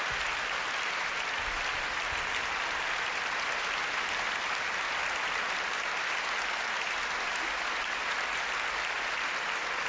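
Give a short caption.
Large concert-hall audience applauding.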